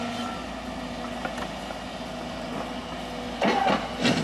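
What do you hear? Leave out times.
Road-rail excavator engine running steadily, its reversing alarm beeping in repeated stretches of evenly spaced beeps. Sharp metallic clanks and knocks of steel rail being shifted come at intervals.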